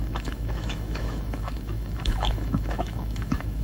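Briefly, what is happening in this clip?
A man eating at a table: quiet chewing with scattered small clicks of a fork against a plate, over a low steady hum.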